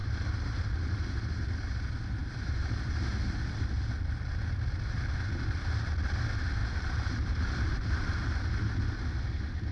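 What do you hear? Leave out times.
Yamaha Ténéré adventure motorcycle cruising at a steady road speed: a low, even engine rumble mixed with wind noise on the microphone.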